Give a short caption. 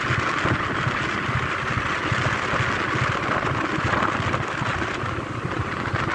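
Wind buffeting the microphone over the steady low rumble of a fishing trawler under way, with the rush of choppy sea.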